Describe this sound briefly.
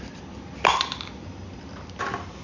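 A few sharp knocks over quiet room tone.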